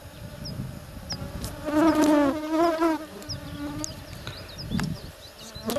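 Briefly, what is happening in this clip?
A flying insect buzzing close by.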